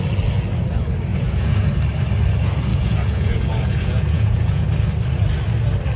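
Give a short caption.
Drag-racing cars' engines rumbling at the starting line.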